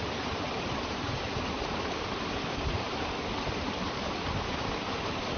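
Steady rushing of running water: rain-fed fresh water pouring into the pond at an inlet.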